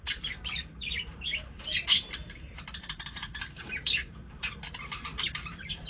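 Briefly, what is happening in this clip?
Pet budgerigars (budgies) chirping non-stop.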